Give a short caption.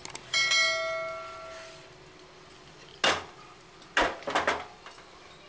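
Chopped onions being tipped from a wooden board into a metal kadai, with small clicks.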